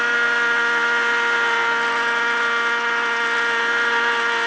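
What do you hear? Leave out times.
Electric motor and propeller of a Multiplex EasyStar RC glider, heard from a camera mounted on the model.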